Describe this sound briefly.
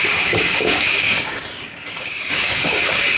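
Eating by hand: fingers mixing rice and curry on metal plates, and chewing.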